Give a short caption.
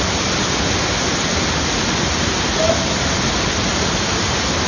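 Waterfall pouring into a rock-walled plunge pool: a steady, even rushing of falling water.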